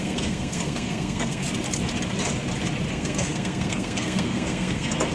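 Heavy hail falling: a steady rush of hailstones striking the ground and surfaces, with scattered sharper clicks of individual stones.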